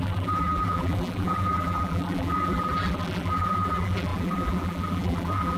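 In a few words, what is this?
back-up alarm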